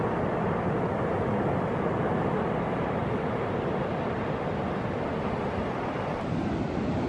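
Sea surf breaking and washing up the beach: a loud, steady rush of waves.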